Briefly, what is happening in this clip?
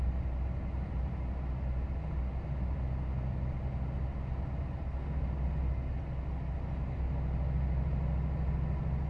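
Hino Rainbow HR city bus heard from inside the cabin, its diesel engine running with a steady low drone whose engine tones shift as the bus drives.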